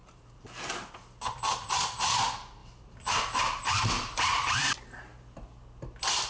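Cordless drill driving screws through a wooden support board into the wall, in several short bursts with pauses between them.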